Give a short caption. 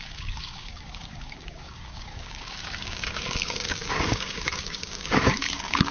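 Water running from a hose, splashing over a plastic chicken feeder and filling a plastic poultry waterer.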